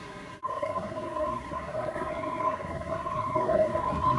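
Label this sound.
machine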